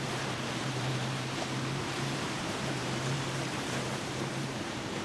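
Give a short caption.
Quad Mercury Racing 400R outboards on a Cigarette boat running at high speed, a steady engine drone over the rush of hull spray and wake.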